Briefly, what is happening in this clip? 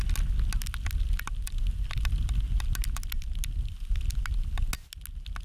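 Wind buffeting the camera microphone: a loud low rumble that rises and falls with the gusts, with frequent sharp crackles through it.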